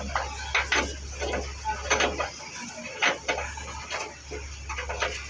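Irregular clicks and knocks of a steel axle flange being handled and slid back onto a wheel backhoe's axle, a few sharp metal-on-metal contacts among lighter taps.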